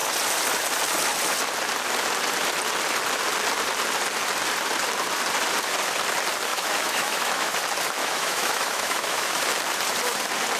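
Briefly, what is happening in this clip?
Heavy rain pouring onto a camping tarp.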